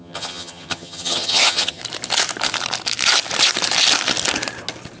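Foil wrapper of a 2011 Prestige football card pack crinkling and rustling as it is torn open by hand. The crackling is loudest through the middle and fades near the end.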